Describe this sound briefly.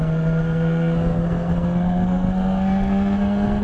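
Sport motorcycle engine running at a steady cruise, heard from the rider's seat over broad road and wind noise.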